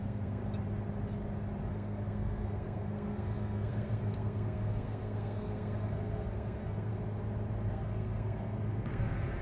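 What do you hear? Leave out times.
Car interior road noise while cruising on a motorway: a steady drone of engine and tyres with a low hum.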